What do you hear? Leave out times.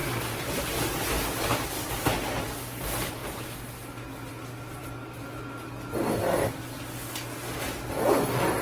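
Fabric of an inflatable costume rustling and rubbing as it is pulled on and fills with air.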